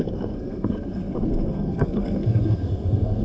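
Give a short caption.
Scuba regulator breathing underwater.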